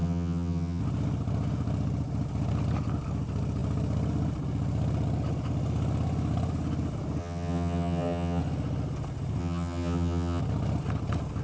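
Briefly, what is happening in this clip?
Harley-Davidson Dyna Street Bob's air-cooled V-twin running at low, steady revs as the bike rolls along a rough gravel track, with occasional knocks and clatter from the stones and the bike.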